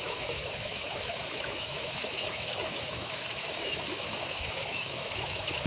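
Water trickling and running steadily into a fish pond, an even, unbroken sound.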